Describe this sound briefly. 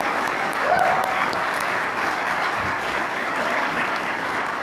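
An audience applauding.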